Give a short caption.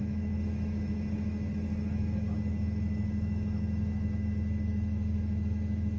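Helicopter heard from inside the cabin.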